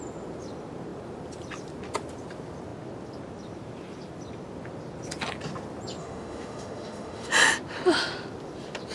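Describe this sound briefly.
Outdoor ambience.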